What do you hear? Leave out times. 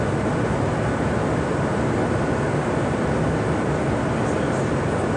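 Steady in-flight cabin noise of a Boeing P-8 Poseidon maritime patrol aircraft: the even drone of its engines and airflow heard from inside the mission cabin.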